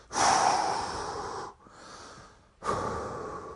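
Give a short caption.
A person breathing hard from exertion mid-set.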